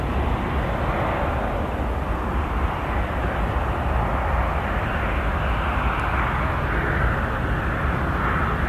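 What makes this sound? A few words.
jet airliner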